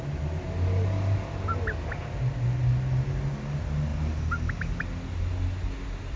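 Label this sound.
chicken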